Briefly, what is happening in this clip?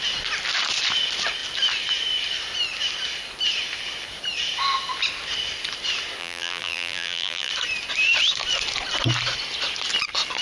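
Wild songbirds singing and chirping, many short overlapping calls and quick rising and falling notes throughout.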